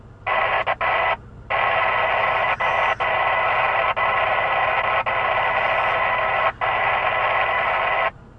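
Two-way radio receiving static: three short bursts of hiss, then a continuous hiss of about six and a half seconds that cuts off abruptly, as when a transmitter is keyed without speech.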